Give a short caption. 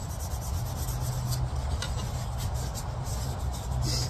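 Hands rubbing and turning a freshly carved wooden spoon, with light rubbing and faint ticks of skin and fingers on the smooth wood.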